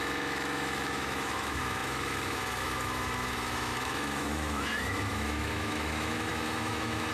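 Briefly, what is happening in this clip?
John Deere tractor's diesel engine running steadily as the tractor drives along.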